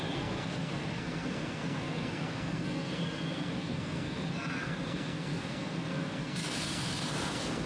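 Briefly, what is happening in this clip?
Buenos Aires Subte Line E train with a steady low hum, pulling in and standing at a platform.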